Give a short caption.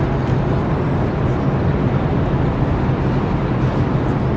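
Manhattan city din: a steady wash of traffic noise with a constant low hum underneath, and a few faint high squeals over it.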